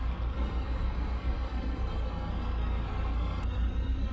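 Towboat engines running steadily under power while towing, a continuous low rumble heard from the helm. A single faint click about three and a half seconds in.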